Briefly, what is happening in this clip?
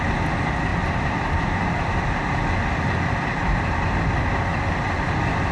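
V100-class diesel locomotive's engine running steadily, a continuous low rumble with a faint steady hum above it.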